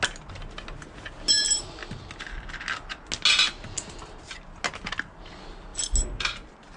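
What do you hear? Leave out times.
Scattered clicks and metal clinks as an angle grinder is handled and fitted with a fresh cutting disc.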